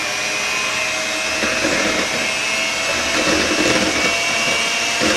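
Electric hand mixer running steadily at speed, its beaters whipping heavy cream in a plastic bowl.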